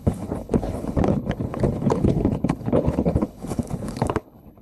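Stiff clear plastic packaging being handled and opened: irregular crackling and clicking that stops about four and a half seconds in.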